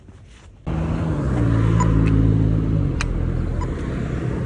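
Motor vehicle engine running close by at the roadside: a steady low hum over road noise that starts abruptly about a second in, its pitch easing down slightly past the middle, with a few light ticks.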